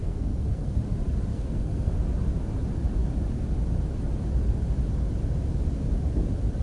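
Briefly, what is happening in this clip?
Wind buffeting the microphone.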